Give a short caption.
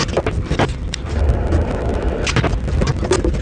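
Scattered small clicks, taps and rustles of hands working car wiring and a screwdriver at the voltage regulator.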